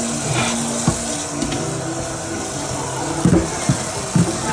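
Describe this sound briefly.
Tap water running into a stainless steel kitchen sink while something is washed by hand.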